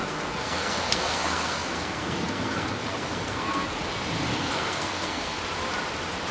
My Home - Whistle heard from 280 8th Avenue East, Owen Sound, Ontario
With Canada geese flying overhead on a rainy evening, the whistle is a welcomed visitor to the soundscape.
ON, Canada, 19 November 2016